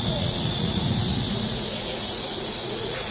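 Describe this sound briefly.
A steady, high-pitched insect chorus, an unbroken trilling drone with no let-up.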